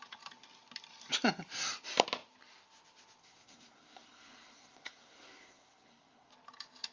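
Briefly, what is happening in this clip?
Hand-tool handling clicks: a screwdriver and fan knocking and scraping against a power supply's metal case.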